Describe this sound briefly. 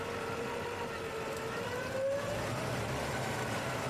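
A truck running slowly under light load.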